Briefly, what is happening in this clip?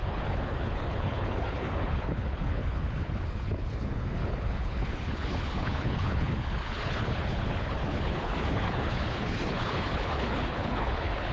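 Fast, above-normal river current rushing and splashing in whitewater waves around a kayak, with wind buffeting the microphone in a steady low rumble.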